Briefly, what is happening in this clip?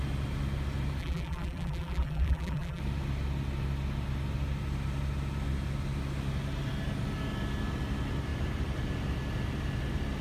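Helicopter in flight heard from inside the cabin.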